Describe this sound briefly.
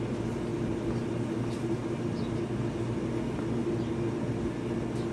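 A steady low hum from a running machine such as a fan or motor, with a few faint clicks.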